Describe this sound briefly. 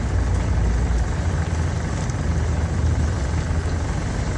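Boat motor idling steadily with a low rumble.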